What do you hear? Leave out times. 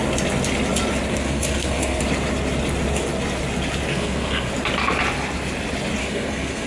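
Tomato sauce bubbling and sizzling in a frying pan over a gas flame while blended tomato is poured in and stirred, a steady cooking hiss.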